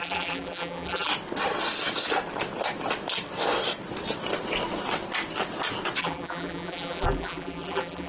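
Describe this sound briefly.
A person chewing a mouthful of spicy stir-fried pork and rice close to the microphone: many quick wet smacks and clicks of the mouth.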